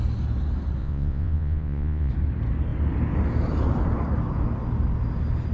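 Busy road traffic with vehicles passing close by, one passing loudest about three and a half seconds in.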